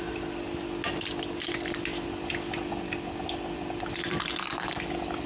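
Light clicks and taps of ceramic soup bowls and spoons being handled and set down, in a few short clusters, over a steady low hum.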